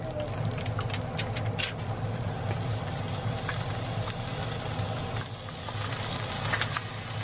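Egg frying in oil in a nonstick pan: a steady sizzle with scattered small pops, over a constant low hum.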